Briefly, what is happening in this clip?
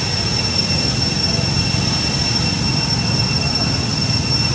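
Steady outdoor background: a constant high-pitched whine over a low rumble, with no distinct events.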